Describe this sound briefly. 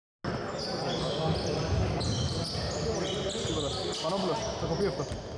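Basketball game on an indoor hardwood court: many short sneaker squeaks, the ball bouncing, and players' voices echoing in the hall.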